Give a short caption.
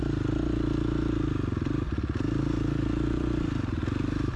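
Engine of an off-road race machine being ridden hard, revving up and down over and over, with frequent short knocks and rattles from the rough trail.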